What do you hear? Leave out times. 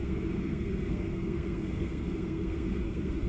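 Cabin noise of a Boeing 737-800 taxiing: a steady low rumble from its CFM56-7B engines at low thrust and the wheels rolling on the taxiway.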